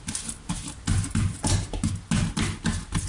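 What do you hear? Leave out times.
Hands patting and pressing a soft, rested bread dough ball flat on a floured granite countertop.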